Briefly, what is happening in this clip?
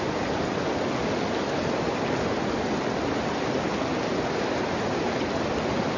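Running water, a steady, even rush with no breaks or single splashes.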